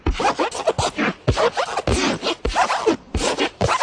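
Logo audio mangled by editing effects: rapidly chopped, stuttering fragments, several cuts a second, many with quick falling pitch glides.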